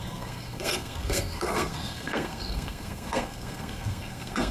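Metal spoon stirring a wet mix of ground beef and vegetables in a frying pan, scraping the food and knocking against the pan with several short sharp clicks, the loudest a close pair near the end.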